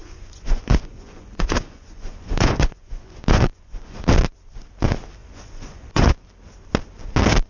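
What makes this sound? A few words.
camera mount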